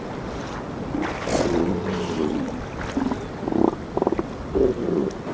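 Juvenile northern elephant seals calling: a series of short, low guttural calls from about half a second in, one of them a rapid pulsed rattle about four seconds in.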